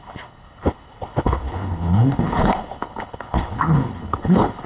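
A knife being dragged through the tape and cardboard of a large box, making squeaky, rising groans. Each groan ends in a sharp snap; the louder snap comes about halfway through, the second near the end.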